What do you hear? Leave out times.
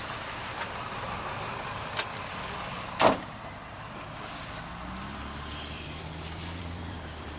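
Off-road 4x4 engine running and revving, its pitch rising and falling.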